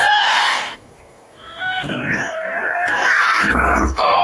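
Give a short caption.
Tasmanian devil screeching and growling.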